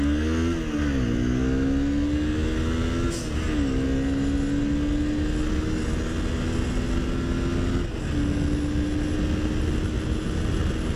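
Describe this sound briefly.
Honda CBR250R's single-cylinder engine accelerating hard through the gears.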